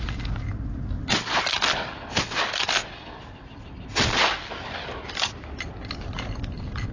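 Shotgun fired: two loud blasts about three seconds apart, with several quieter sharp cracks between them and one more after.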